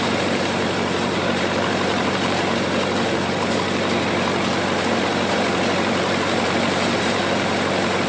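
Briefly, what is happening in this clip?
Generator engine running steadily throughout.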